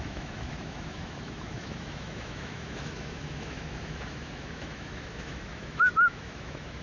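Two short, loud whistled notes in quick succession, each rising and falling in pitch, about two-thirds of the way through, over a steady background hiss.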